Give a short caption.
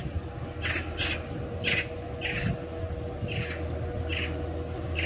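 A bird giving a dozen or so short, noisy calls, several in quick pairs, over a steady low hum.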